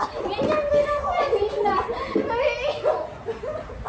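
A child's high-pitched voice, talking and exclaiming in drawn-out, wavering tones with no clear words.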